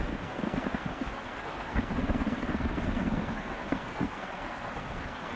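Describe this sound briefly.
Whitewater rapids rushing steadily, with water splashing against an inflatable raft, heard up close from the raft's bow.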